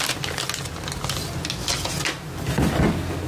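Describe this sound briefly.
An egg is tapped and cracked with a fork and dropped into a plastic measuring jug: a run of sharp clicks and taps.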